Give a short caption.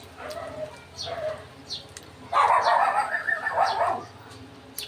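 Small birds chirping repeatedly.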